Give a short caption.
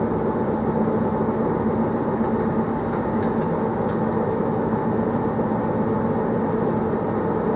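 Passenger train running along the track: a steady rumble with a constant low hum.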